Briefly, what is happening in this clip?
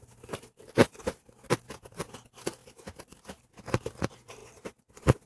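Serrated knife sawing through a car floor mat to cut a round hole: many short, irregular rasping strokes of blade against mat.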